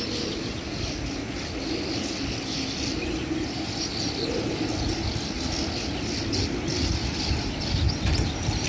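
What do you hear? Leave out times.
A large flock of streak-throated swallows twittering, a dense chatter of many short high chirps.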